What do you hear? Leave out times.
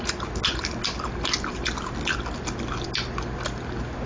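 A person chewing a mouthful of spicy stir-fried pork intestines (gopchang) close to the microphone.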